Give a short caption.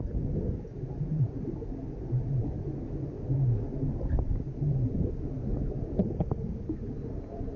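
Low underwater rumble picked up by an underwater camera beside a freediver on a descent rope.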